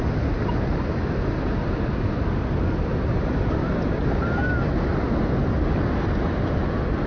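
Steady wind rumble on the microphone mixed with the wash of surf on the beach.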